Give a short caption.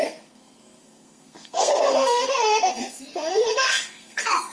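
A baby laughing in high-pitched bouts.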